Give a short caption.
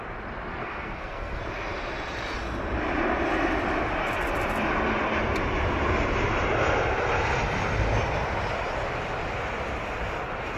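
Jet engines of an ANA Boeing 737 airliner landing.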